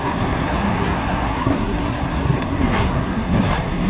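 SEPTA Kawasaki light rail vehicle running along street track toward the listener, growing louder as it nears, with a few clicks from its wheels over the rail joints.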